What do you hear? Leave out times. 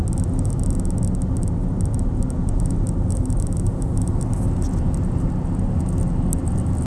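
Steady low rumble of a car's engine and tyres on the road, heard from inside the cabin, growing slightly louder as the car gathers speed.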